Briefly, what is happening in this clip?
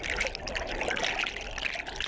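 Fast, swollen stream water rushing and churning, heard underwater with splashing and gurgling turbulence.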